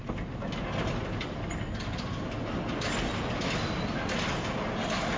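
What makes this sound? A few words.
overhead door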